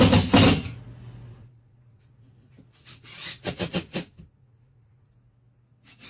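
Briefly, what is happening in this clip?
Cordless drill driving screws through a drywall ceiling patch into the wooden backer board behind it, in spurts.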